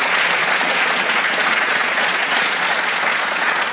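Studio audience applauding, many people clapping steadily.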